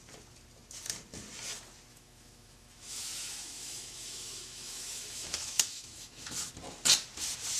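Blue painter's tape being pulled off its roll and rubbed down onto the wall: a steady rasping hiss from about two and a half seconds in, louder near the end, with two sharp clicks along the way.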